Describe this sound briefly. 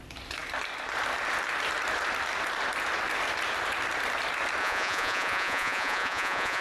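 Audience applauding.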